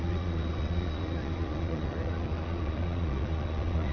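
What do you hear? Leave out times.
Jet aircraft running on an airport apron: a steady rumble with a fixed high whine that does not change pitch.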